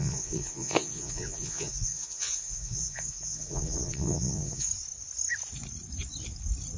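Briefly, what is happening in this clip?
Steady high-pitched chorus of insects chirping, with scattered light knocks and rustles of sticks and leaves being handled.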